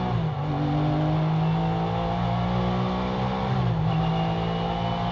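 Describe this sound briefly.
Porsche GT3 race car's flat-six engine at full throttle, heard from inside the cockpit, revving up through the gears.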